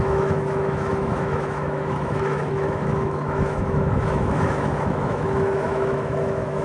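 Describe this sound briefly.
Skateboard wheels rolling on asphalt with wind on the microphone.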